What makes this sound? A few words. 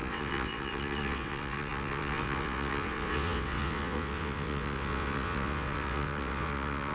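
tractor engine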